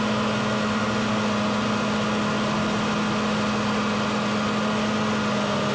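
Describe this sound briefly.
Diesel engine of heavy road-paving equipment running steadily at a constant speed, with a steady hum.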